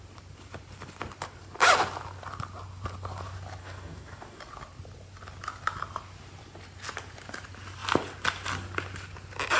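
Hands handling and squeezing small yellow rubbery duck toys, making scattered crinkling, crunching clicks. There is a sharp one about one and a half seconds in and a dense run near the end, over a faint steady low hum.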